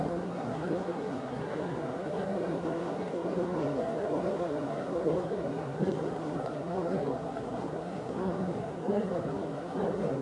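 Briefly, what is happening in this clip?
Joban Line commuter train running at speed, a steady rumble of wheels on rails heard from inside the carriage.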